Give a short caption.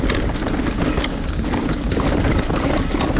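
Mountain bike descending a rough trail, heard through an action camera riding with it: a constant deep wind rumble on the microphone, tyre noise on dirt and rock, and frequent sharp knocks and rattles as the bike runs over rocks and roots.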